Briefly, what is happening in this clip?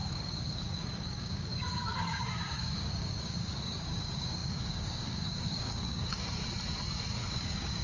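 Insect chorus: a steady high-pitched trill.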